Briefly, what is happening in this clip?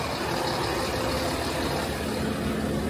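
Transport for Wales diesel multiple unit idling at the platform.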